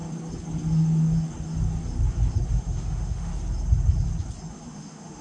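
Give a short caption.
Crickets chirping steadily over a faint hiss.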